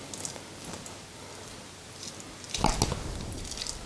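Knife flaking cooked salmon on a wooden chopping board: soft quiet scraping, then two sharp taps of the blade against the board about three seconds in.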